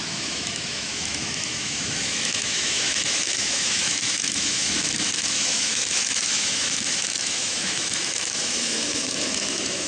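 N-gauge model train (KATO Tokyu 5000 series) running past close by on track: steady rolling noise with a stream of sharp clicks from the wheels over the rail joints, swelling as the cars pass and easing near the end.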